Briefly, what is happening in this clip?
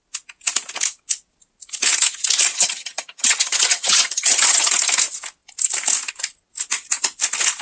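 Plastic candy wrapper crinkling as gloved hands handle it and pull it open.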